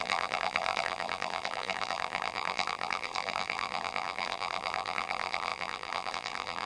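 Märklin 16051 compound twin-cylinder horizontal stationary steam engine running on live steam, its quick mechanical beat fast and even.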